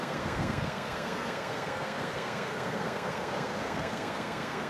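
River water rushing over rocks in shallow rapids, a steady even rush.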